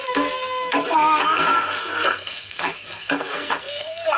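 Spatula stirring and scraping bitter gourd pieces around a non-stick frying pan, with a light sizzle of frying and irregular knocks of the spatula. A long, wavering high-pitched cry sounds over the first half and again near the end.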